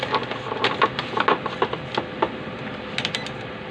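Small clicks and taps of a plastic soldering iron handle and its parts being handled and fitted, an irregular run of them, then a quick triple click a little after three seconds in.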